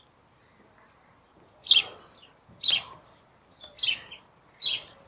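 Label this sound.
bird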